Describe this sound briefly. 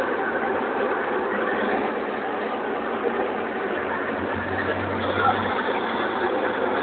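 Steady engine and road noise heard inside the cabin of a BMW car driving at highway speed.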